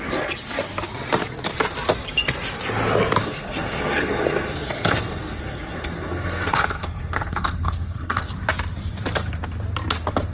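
Skateboard wheels rolling on concrete, with scattered sharp clacks and knocks of boards on the ground, the loudest about six and a half seconds in.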